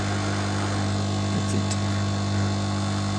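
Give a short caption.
Hot-air rework station blowing steadily, a constant hum from its blower, while it heats a connector on a circuit board for desoldering.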